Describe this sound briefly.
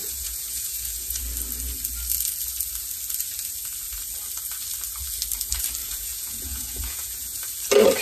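Cheese and green tomato chaffle batter sizzling faintly in two mini waffle makers, with a metal spoon clinking and scraping as pork panko crumbs are spooned on top.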